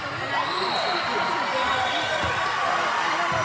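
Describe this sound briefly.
Volleyball match play in an echoing gym: many voices chattering and calling out, sneakers squeaking on the court floor again and again, and the ball being struck and bouncing now and then.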